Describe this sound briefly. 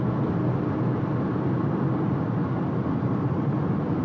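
Steady road and engine noise inside a moving car's cabin at highway speed, with a low engine hum that shifts in pitch now and then.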